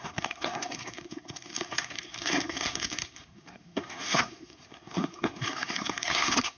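Tearing and crinkling as a glued-shut cardboard trading-card box is prised open and the foil booster packs inside are handled. Irregular rustles and rips come in short bursts, the sharpest about halfway through and near the end.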